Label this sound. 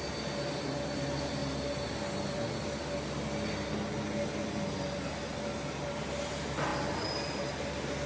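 machinery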